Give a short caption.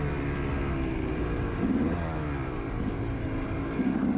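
Yamaha YZ250 single-cylinder two-stroke dirt bike engine heard from the rider's position, with the throttle worked on and off along the trail.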